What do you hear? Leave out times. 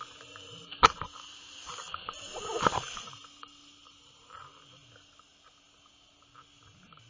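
Underwater camera sound.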